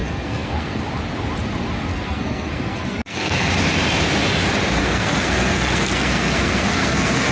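Steady hiss of heavy rain. About a third of the way in the sound cuts out for an instant and comes back louder and brighter.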